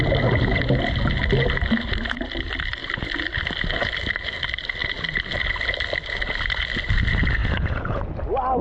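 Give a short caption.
Water churning and bubbling around an underwater camera as a spearfisher swims and dives at night.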